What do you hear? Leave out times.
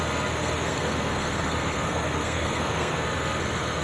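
Gleaner combine's engine idling steadily, a low even hum.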